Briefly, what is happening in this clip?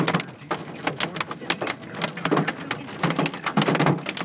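Hailstones hitting a car's roof and windshield, heard from inside the cabin: a dense, rapid, uneven clatter of hits that sounds like popcorn in a microwave.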